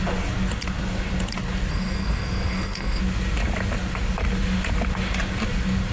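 A few sharp computer mouse clicks, then a quick run of keyboard keystrokes typing a short code about three and a half to five and a half seconds in, over a steady low hum.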